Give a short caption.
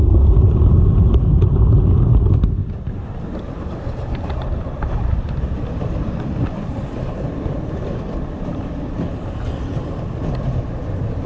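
HO scale model train running along its track.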